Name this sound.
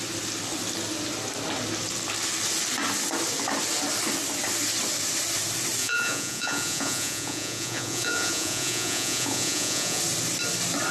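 frying food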